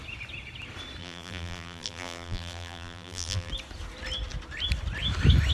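A small bird chirping over and over, short falling chirps that come thicker and faster in the second half, with a low rumble underneath near the end.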